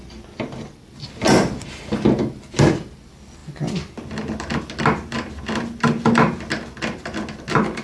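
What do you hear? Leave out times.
Sheet-metal monitor frame and panel parts being set down and handled on a tabletop: scattered knocks and clunks.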